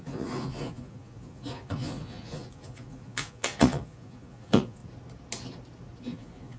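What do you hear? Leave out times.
Small plywood parts of a wooden mechanical model kit being pressed and fitted together by hand: scattered light clicks and taps with soft rubbing of wood on wood, a few sharper clicks standing out.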